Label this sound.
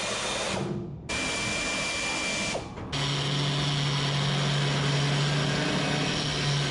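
angle grinder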